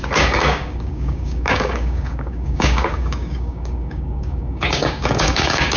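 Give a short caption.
A tarot deck being shuffled by hand.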